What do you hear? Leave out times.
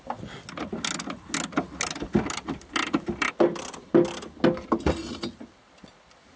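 Hand tools and steel parts on a rusted car's front suspension: ratchet and wrench clicks and metal parts clinking and knocking as the brake caliper and strut come off.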